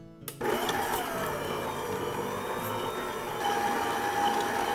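Stand mixer motor switched on about half a second in and running steadily, its flat beater creaming butter and sugar in a steel bowl. A steady whine that dips in pitch just after start-up.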